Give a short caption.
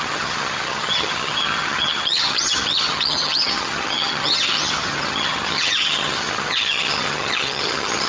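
Birds chirping and calling over a steady background hiss of outdoor ambience.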